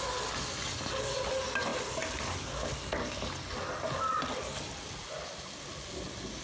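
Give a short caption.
Onions, tomatoes and spice masala sizzling in oil in a pressure cooker.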